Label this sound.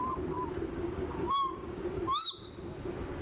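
steam whistle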